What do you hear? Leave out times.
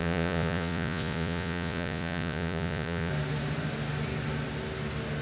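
Engine of a 140-horsepower pulling lawn tractor running with a steady drone.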